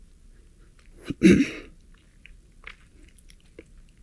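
A man's short vocal sound about one and a half seconds in, then a few faint wet mouth clicks over room quiet.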